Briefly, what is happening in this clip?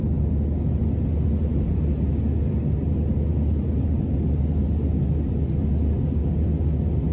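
Steady cabin noise of an Airbus A319 in flight, heard from inside the passenger cabin: a constant deep engine drone under rushing airflow, with no change in pitch or level.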